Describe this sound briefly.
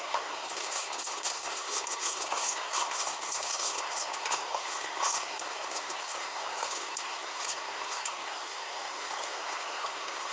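Crushed kaki-no-tane rice crackers crackling and rustling as fingers press the crumbs onto batter-coated cheese.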